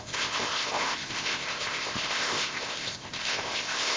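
Plastic packets of loom bands rustling and crinkling as someone rummages through a box of them, in short irregular bursts.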